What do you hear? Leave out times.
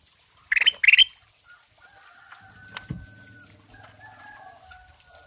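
Caged ruby-throated bulbul (kutilang emas) calling.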